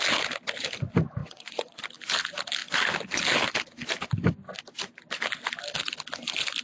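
Trading cards being handled by hand: an irregular run of quick clicks and rustles as the cards are shuffled and slid against each other, with a couple of soft knocks.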